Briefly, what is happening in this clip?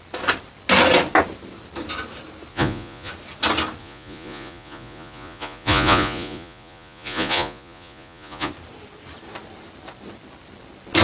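Handling noises from an open desktop PC case: scattered clicks, knocks and rattles as hands work expansion cards and their metal slot brackets in and out of the motherboard slots.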